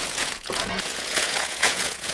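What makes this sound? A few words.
food preparation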